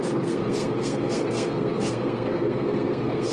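Trigger spray bottle misting water onto hair: a quick run of short hissing sprays, about four a second, then a pause and two more sprays near the end.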